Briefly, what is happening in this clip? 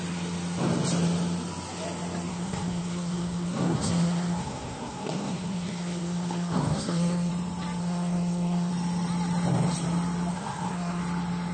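Concrete pump running steadily while wet concrete is pumped through its discharge hose.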